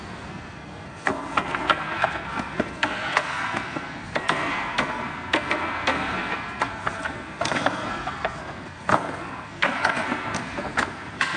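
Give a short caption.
Forearms and hands striking the wooden arms and trunk of a Wing Chun wooden dummy.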